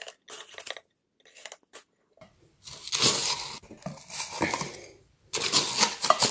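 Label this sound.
potting soil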